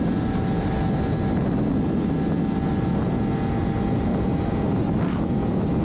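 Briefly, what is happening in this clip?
Onboard riding sound of a Honda CBR250RR's parallel-twin engine on its stock exhaust, cruising at highway speed under heavy wind rush on the microphone.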